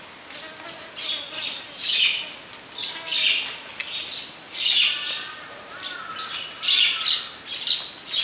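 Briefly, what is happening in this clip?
Tropical forest ambience.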